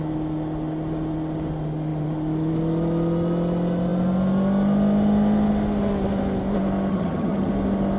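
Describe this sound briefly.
Honda CB650R's inline-four engine pulling on the move.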